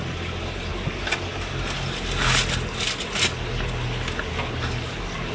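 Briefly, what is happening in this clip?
A low, steady mechanical hum that shifts in pitch a couple of times.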